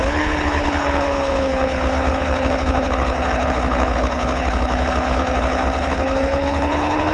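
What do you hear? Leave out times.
Suzuki GSX-R 750 inline-four engine heard from onboard at racing speed, its pitch climbing and falling with the throttle and gear changes.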